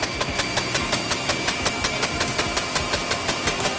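Mi-35M attack helicopter firing its cannon, a rapid, even string of sharp shots over the rumble of the running helicopter.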